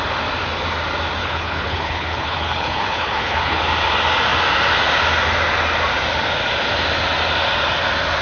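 Twin PD-14 turbofan engines of an MC-21-310 airliner running at taxi power: a steady jet hum with a faint whine, growing a little louder about three and a half seconds in.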